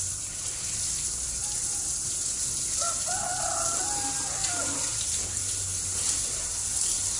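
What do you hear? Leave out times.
Steady hiss of a garden hose spraying water onto plants.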